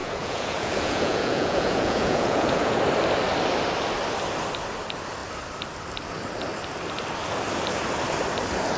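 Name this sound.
ocean waves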